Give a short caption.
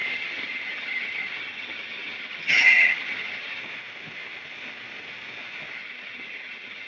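Belt grinder sanding a resin and micarta knife handle.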